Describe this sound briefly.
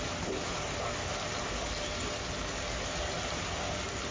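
Chopped onions and whole spices sizzling in hot oil in a frying pan, being fried towards brown.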